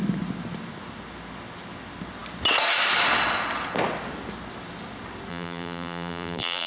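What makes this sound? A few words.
baseball bat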